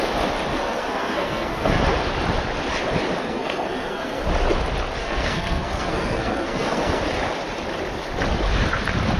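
Wind buffeting the microphone over surf washing against jetty rocks, with the low rumble swelling in gusts several times.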